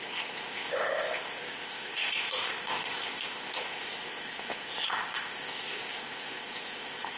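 A sheet of paper being creased and folded by hand: a quick run of sharp paper crackles a little under two seconds in, and another crackle past the middle, against quiet room tone.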